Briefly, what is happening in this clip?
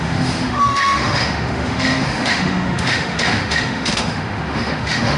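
Peterbilt 320 refuse truck with an Amrep automated side-loader arm working a curbside pickup: the diesel engine revs up and down in pitch several times as the hydraulic arm lifts and dumps a recycling cart. Sharp clanks and thuds of the cart knocking against the hopper come in between.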